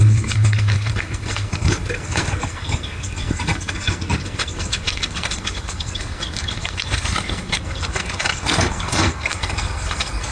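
Two sharp knocks close together about eight and a half seconds in, as a concrete cinder block is set onto a stack of cinder blocks, over faint scattered ticking.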